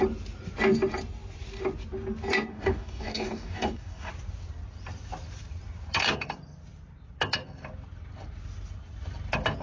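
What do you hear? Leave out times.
Scattered sharp clinks and knocks, one after another with short gaps.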